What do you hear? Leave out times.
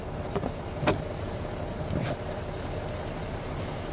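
Caterpillar C13 ACERT diesel engine of a NABI 40-foot transit bus with a ZF Ecomat automatic transmission, heard from the rear seat inside the bus.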